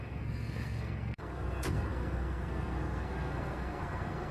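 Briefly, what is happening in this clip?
Engine running steadily.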